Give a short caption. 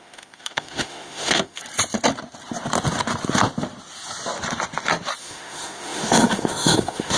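A cardboard shipping box being opened by hand: packing tape and cardboard scratching and crackling, with a few sharp clicks.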